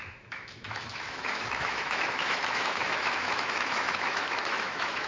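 Audience applauding, building over about the first second and a half, then holding steady.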